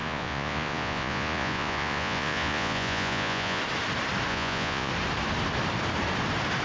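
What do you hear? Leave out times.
Waves breaking and washing on a sandy shore.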